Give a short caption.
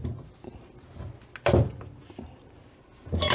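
Metal puller and press tool parts being handled on a workbench.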